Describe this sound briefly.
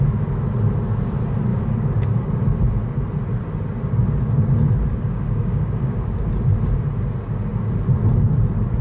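A car driving along a road: a steady low rumble of tyres and engine, with faint scattered ticks.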